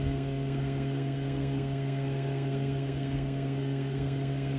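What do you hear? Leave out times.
Steady machine hum: a strong low drone with a few fainter higher tones held above it, unchanging throughout.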